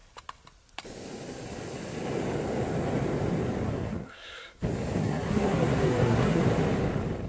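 Two long blows through a thin metal blow tube into a small fire, air rushing and the flames flaring, with a quick breath drawn in between. A few light clicks of sticks come first.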